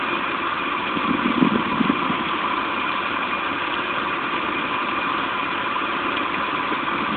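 Steady rain, heard as a continuous even hiss, with a brief low rumble about one and a half seconds in.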